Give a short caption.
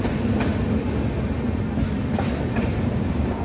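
Indian Railways express passenger coaches rolling slowly along a station platform as the train comes in to arrive, heard from the open coach doorway.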